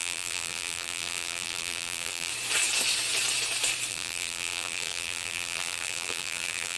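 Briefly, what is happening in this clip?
Food sizzling in a hot pan: a steady frying hiss with scattered crackles and pops, over a faint steady low hum.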